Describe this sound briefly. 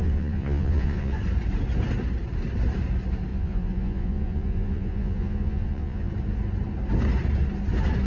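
City bus on the move.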